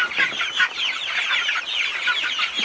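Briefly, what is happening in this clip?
Many young chickens (Barred Rock and meat-bird chicks) peeping at once, a dense stream of short downward-sliding peeps.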